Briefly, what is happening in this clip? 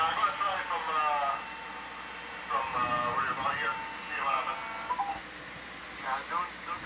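Short snatches of thin, narrow-band voice chatter over a communications radio loop, too muffled to make out. Under it runs a steady background hiss and hum.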